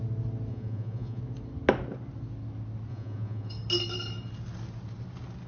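Tableware handled in a kitchen: a sharp tap about two seconds in, then a clink that rings briefly about four seconds in, over a low steady hum that fades out.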